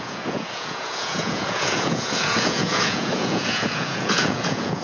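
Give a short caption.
Kawasaki KX250 two-stroke dirt bike with an FMF Gnarly exhaust pipe, riding past.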